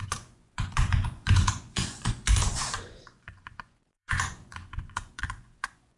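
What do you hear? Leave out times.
Typing on a computer keyboard.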